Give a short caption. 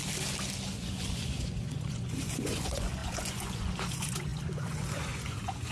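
Water splashing and sloshing as a person wades through a shallow, weedy pond.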